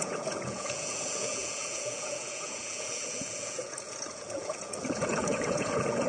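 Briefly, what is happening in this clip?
Scuba diver breathing through a regulator underwater.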